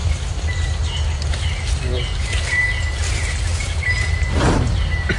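Outdoor ambience: a steady low rumble with faint, thin, repeated bird chirps, and one short sharp sound just before the end.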